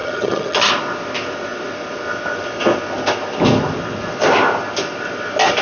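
Ethernet patch cables being handled at a network rack: a handful of light clicks and rustles, scattered irregularly, over a faint steady tone from the rack equipment.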